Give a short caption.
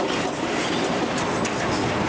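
Steyrtalbahn narrow-gauge passenger train running, heard from the carriage: a steady rumble with the wheels clicking and clattering over the rail joints and station pointwork.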